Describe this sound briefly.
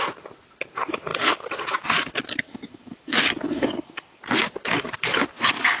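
A person chewing food close to the microphone.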